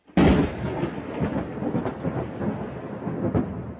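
Thunder from a close lightning strike: a sudden loud crack about a third of a second in, then a rolling rumble with a few sharper cracks in it.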